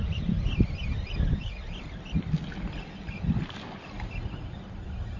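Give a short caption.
Wind buffeting the microphone with an uneven low rumble.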